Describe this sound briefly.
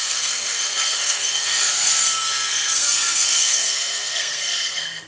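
Sparking metalwork on an iron pan.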